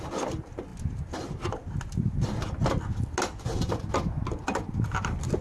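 Screwdriver prying the lid off a metal paint tin: irregular scraping and sharp clicks of metal on metal as the blade is levered around the rim.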